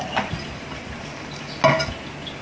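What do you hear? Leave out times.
A metal serving spoon clinking and scraping against a ceramic bowl and a glass plate as curry sauce is ladled over rice.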